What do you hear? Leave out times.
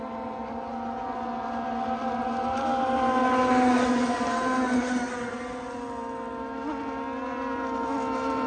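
Gasoline RC power boat's two-stroke engine running steadily at speed.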